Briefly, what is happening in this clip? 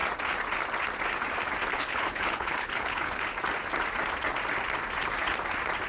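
Audience applauding.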